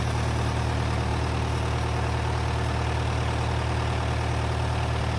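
John Deere farm tractor's engine running steadily at an even speed, a low, unchanging engine note.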